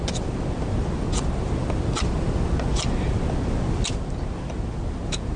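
Schrade SCHF10 survival knife carving a small wooden stick by hand: about seven sharp, irregularly spaced clicks and snaps as the blade bites in and chips come off, the loudest about three and a half seconds in, over a steady low rumble.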